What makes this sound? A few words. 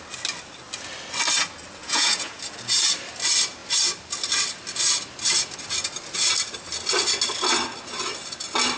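liner puller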